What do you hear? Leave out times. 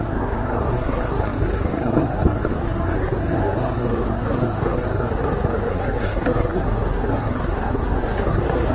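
Utility ATV engine running steadily while riding a rough dirt trail, with a few brief sharp clicks and knocks along the way.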